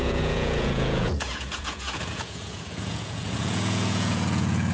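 Motorcycle engine running while riding, cut off abruptly about a second in. After a quieter stretch, a motorcycle engine note builds up steadily and fades out near the end.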